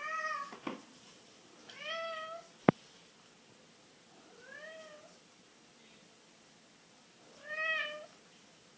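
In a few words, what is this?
cat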